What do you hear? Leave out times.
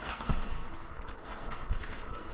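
Paper rustling and scraping as paper booklets are handled and pages of a large book are turned, with a few dull knocks from the book being moved.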